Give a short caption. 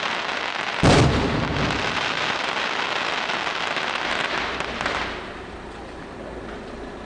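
Fireworks display.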